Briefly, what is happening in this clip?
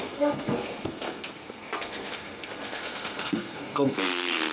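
Baby blowing raspberries, buzzing her lips to imitate a race car engine.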